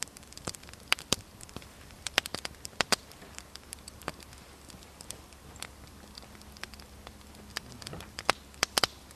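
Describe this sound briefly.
Wood campfire burning, logs crackling with irregular sharp pops and snaps.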